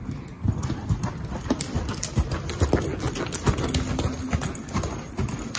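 Horse's hooves thudding on the sand footing of an indoor arena as it walks, the hoofbeats getting louder about half a second in as the horse comes close.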